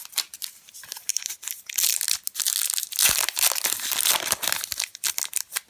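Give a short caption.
A foil wrapper of a 2017-18 Upper Deck Team Canada hockey card pack being torn open and crinkled by hand.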